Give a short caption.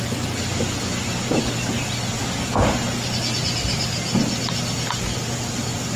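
Pasture ambience: a steady hiss with insects trilling rapidly and high in two spells, one short rising chirp and scattered faint clicks.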